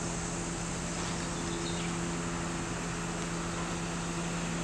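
A steady, unchanging low hum over a background hiss.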